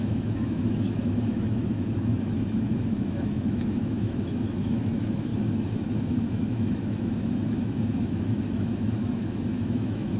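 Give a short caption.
Steady low-pitched cabin noise inside an Airbus A380 on final approach: engine and airflow noise heard through the fuselage, even and unbroken.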